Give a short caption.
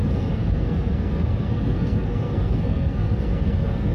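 Steady cabin noise inside an Airbus A320-200 on approach, heard at a window seat over the wing: an even low rumble of engines and airflow with two faint steady hums running through it.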